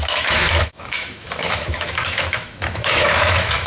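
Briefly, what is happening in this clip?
Hard plastic toy fire truck clicking and rattling as it is handled and set on a wooden table.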